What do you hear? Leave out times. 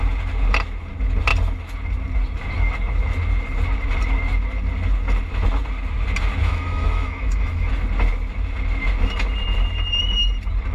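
Rally car at speed heard from inside its stripped, roll-caged cabin: a heavy, constant engine and road rumble.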